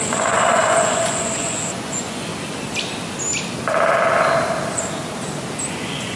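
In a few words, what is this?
birds and insects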